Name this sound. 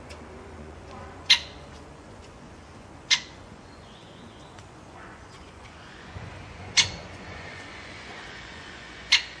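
woodpecker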